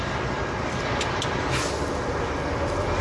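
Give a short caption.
Semi truck's diesel engine running at low speed, heard from inside the cab.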